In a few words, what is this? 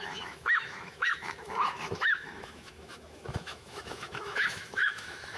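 dog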